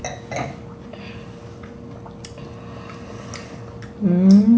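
Soft wet mouth clicks and smacks from eating juicy Cheonhyehyang citrus segments. Near the end comes a loud hummed 'mmm' of enjoyment that rises and falls in pitch.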